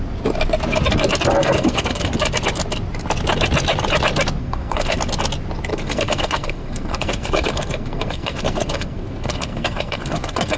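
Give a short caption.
Small hex driver turning the beadlock ring screws on a steel 1.9-inch RC crawler wheel: faint, irregular clicking and scratching in short bursts.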